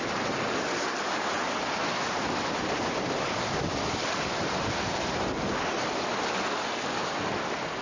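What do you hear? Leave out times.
Strong wind and breaking waves at sea heard from a sailboat under way, with the wind buffeting the microphone.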